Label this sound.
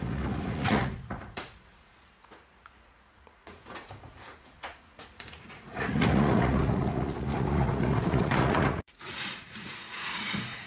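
train carriage fittings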